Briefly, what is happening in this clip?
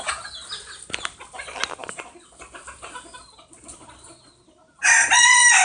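Rooster crowing.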